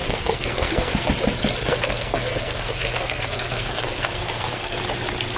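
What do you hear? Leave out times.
Water pouring and trickling steadily.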